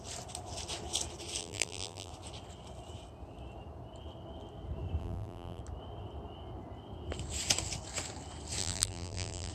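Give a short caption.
Outdoor night ambience.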